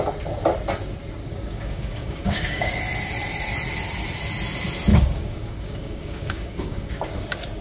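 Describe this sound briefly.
Soft fizzing and small plastic clicks and scrapes as a plastic pick works at a dinosaur-egg toy dissolving in a cup of water.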